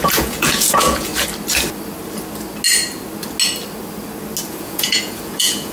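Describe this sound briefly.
Wooden pestle pounding papaya salad ingredients in a clay mortar.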